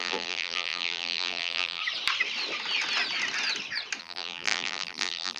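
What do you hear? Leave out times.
A flock of hens and young chicks, the chicks peeping busily without pause and the hens clucking.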